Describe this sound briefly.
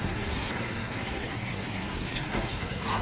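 Heavy road traffic in a slow-moving jam: the engines of auto-rickshaws, trucks and motorbikes running close by, a steady rumble without let-up.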